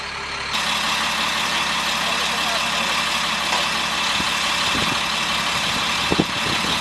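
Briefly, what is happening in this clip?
Military cargo truck's diesel engine idling steadily, with a few sharp knocks and clacks over it.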